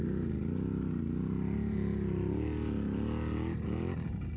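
Can-Am ATV engine running close by, its pitch wavering slowly up and down as the throttle is worked, with a brief hiss about four seconds in.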